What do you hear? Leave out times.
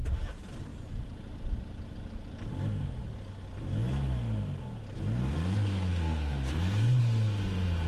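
The 2014 Nissan Qashqai's 1.6-litre turbo-diesel four-cylinder is revved at standstill.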